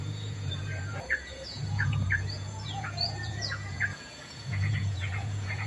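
Small birds chirping in many quick, short calls, over a steady low hum that cuts out briefly about a second in and again about four seconds in.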